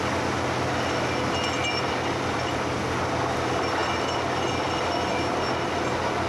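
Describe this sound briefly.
Truck-mounted borewell drilling rig running steadily while drilling a borehole: a loud, even machine noise with a low hum under it and short high ringing notes coming and going.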